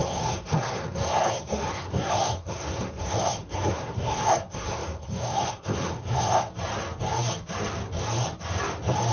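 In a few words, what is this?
hand saw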